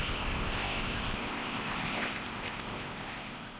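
Steady lake-water ambience, a soft even wash like lapping water and light wind, whose low rumble drops away about a second in before the whole thing fades out.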